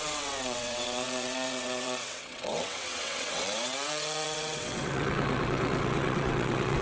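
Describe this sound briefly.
Two-stroke Stihl chainsaw revving up and down several times as it cuts into a fir trunk.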